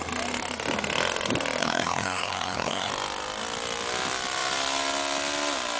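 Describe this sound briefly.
Small RC model airplane engine running steadily.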